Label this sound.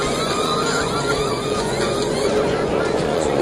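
race car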